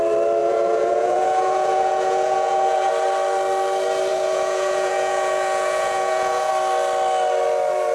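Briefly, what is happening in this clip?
Wilmington and Western No. 58 steam locomotive working along the line with rhythmic exhaust chuffs and hiss.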